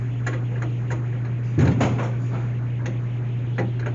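Scattered light clicks and taps of a nut driver and sensor bracket against the vending machine's sheet-metal delivery bin as the product sensor is fastened. There is a louder knock and rattle about two seconds in, over a steady low hum.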